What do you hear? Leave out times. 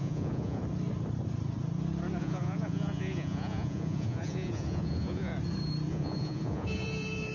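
Street traffic heard from a moving vehicle: continuous vehicle and road noise.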